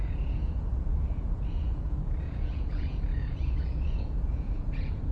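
Wild birds chirping and calling in short scattered notes, over a steady low rumble.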